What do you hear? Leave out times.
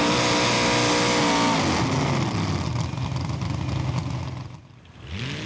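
A mini rod pulling tractor's engine running at high revs.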